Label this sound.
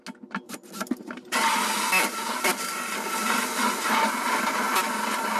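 cordless drill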